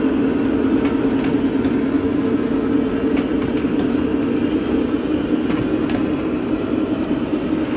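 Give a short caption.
O-gauge three-rail model freight cars rolling past on metal track: a steady rumble of wheels.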